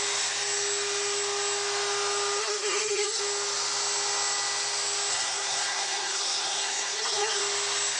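Handheld router running steadily as it trims the sink opening in a solid surface countertop: a dense rush with a steady whine over it, the router's dust hose drawing air the whole time.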